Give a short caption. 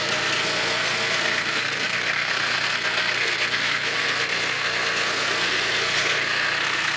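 Gas-engine portable band sawmill running steadily under load as its band blade cuts a slab through a very hard pecan log. The sound is a constant engine drone with a steady higher whine over it.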